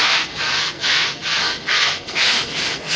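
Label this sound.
stone scrubbing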